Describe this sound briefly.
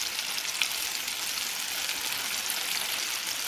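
Floured, marinated fish pieces frying in hot oil in a pan.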